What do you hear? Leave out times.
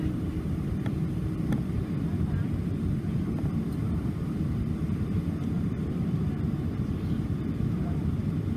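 Low, steady rumble inside the cabin of a Boeing 777-200 taxiing after landing.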